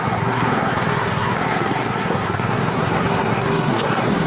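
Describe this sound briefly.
A car drives past on the road.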